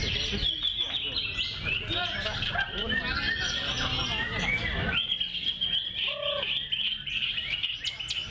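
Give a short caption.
White-rumped shamas singing in a songbird contest, several caged birds at once: a dense, unbroken run of rapid whistled and chattering phrases with many sharp clicking notes.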